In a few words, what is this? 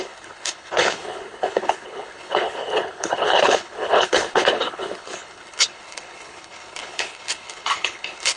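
can opener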